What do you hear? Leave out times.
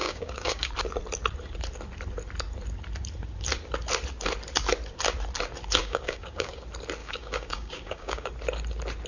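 Close-miked eating: repeated crunchy bites of raw onion and wet chewing of hand-eaten rice and curry, a steady stream of crisp crackles and clicks.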